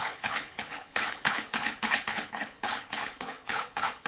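Egg-and-flour batter being beaten by hand in a bowl, the utensil clicking against the bowl in a steady rhythm of about four strokes a second.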